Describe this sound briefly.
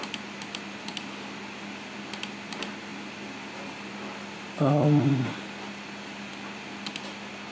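Computer mouse and keyboard clicks, scattered and quiet.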